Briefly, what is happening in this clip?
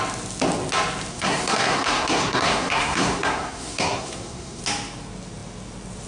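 Vegetables sizzling on a steel teppanyaki griddle while metal spatulas scrape and clink against the plate.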